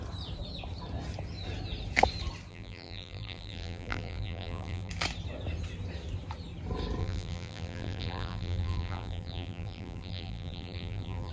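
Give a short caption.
Birds calling, many short chirps throughout.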